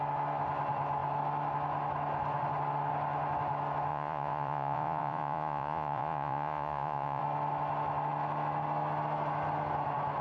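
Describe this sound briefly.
Snowmobile engine running at a steady cruising speed, with a constant low drone and a steady higher whine over track and wind noise.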